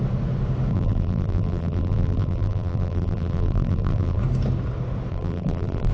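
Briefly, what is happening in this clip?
Car driving at speed.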